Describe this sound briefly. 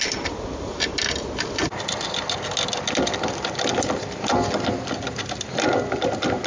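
Hand work on a mini excavator's lever linkage.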